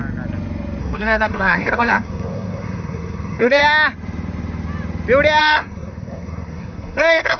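Boat engine running steadily with a low hum, under several loud, drawn-out voice calls.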